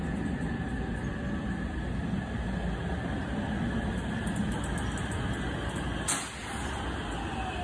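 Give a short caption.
JR West commuter electric train pulling into the platform, its wheels rumbling steadily on the rails.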